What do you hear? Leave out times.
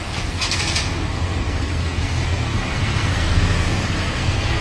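Steady low background rumble that swells and eases.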